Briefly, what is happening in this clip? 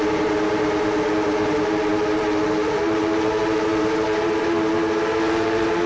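Brushless motors and propellers of a Diatone 180 racing quadcopter whining steadily in flight, heard from on board.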